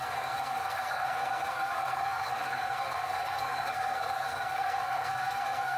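Atlas 618 metal lathe running steadily with a steady whine, its tool taking a turning cut on the end of a small metal shaft.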